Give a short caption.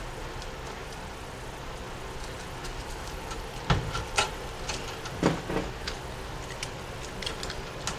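Handling noise of a plastic-sheathed electrical cable whose outer jacket, slit with a utility knife, is being peeled back from the wires: scattered light clicks and rustles.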